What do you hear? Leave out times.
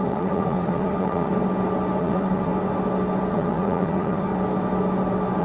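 Bombardier CRJ200's rear-mounted turbofan engines heard from inside the cabin.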